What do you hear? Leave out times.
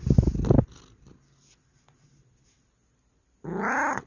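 Bengal cat meowing close to the microphone.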